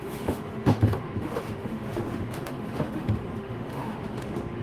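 Cardboard box being handled and slid about on a surface: a steady scraping rustle with a few sharp knocks, the loudest about half a second in and just before the end.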